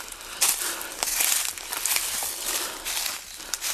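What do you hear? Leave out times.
Footsteps crunching through dry leaf litter on a woodland floor, at a steady walking pace.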